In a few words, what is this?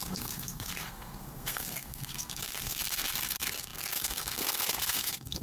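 plastic bag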